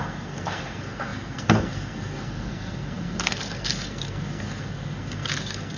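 Metal spatulas scraping and knocking against the steel cold plate of a rolled ice cream station while Oreo ice cream base is spread and scored. The loudest knock comes just under one and a half seconds in, with clusters of scrapes later. A steady low hum runs underneath.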